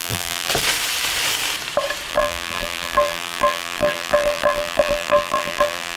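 Ground beef in tomato sauce sizzling in a frying pan as a wooden spoon stirs it. About two seconds in, a second pan of sautéed onion and peppers is scraped out into it, and the wooden spoon knocks against the metal pan about three times a second, each tap ringing briefly.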